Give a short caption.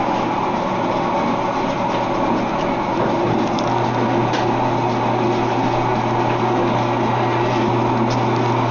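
Steady hum of kitchen machinery.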